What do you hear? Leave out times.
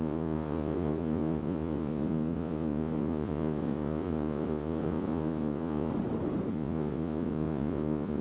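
Strong wind buffeting the microphone over the steady noise of breaking surf, an even rush with no breaks or changes.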